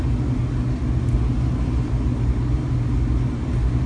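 Steady low hum of room background noise, with a faint tick about a second in.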